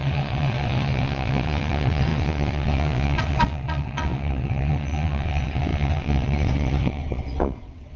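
Classic cars driving slowly past with their engines running, and a car horn giving a quick series of short beeps about three seconds in. The sound drops off sharply near the end.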